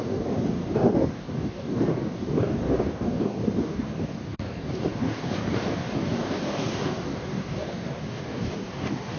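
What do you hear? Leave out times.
Wind buffeting the microphone in uneven gusts, over small lake waves washing against a rock breakwater.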